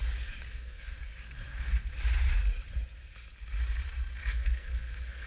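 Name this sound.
skis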